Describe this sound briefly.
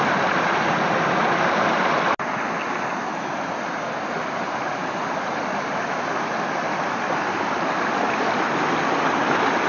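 Fast-flowing river water rushing over and around concrete stepping stones and a low weir.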